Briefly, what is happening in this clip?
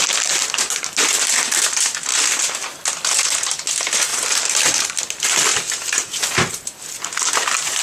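Crinkling and rustling of a mailing envelope being handled and opened by hand to get a VHS tape out.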